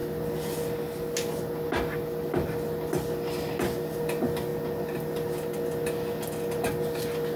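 Wooden spoon stirring thick white sauce in a nonstick skillet, giving a series of light knocks and scrapes against the pan, most of them in the first half, over a faint steady hum.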